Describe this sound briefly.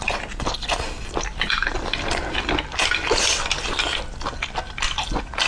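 Close-miked chewing of braised abalone, with wet mouth sounds and many sharp clicks and taps as the abalone shells are handled on the plate.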